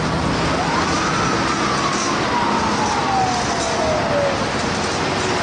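Fire engine's siren wailing: it rises quickly about a second in, then falls slowly over the next few seconds, over steady traffic noise.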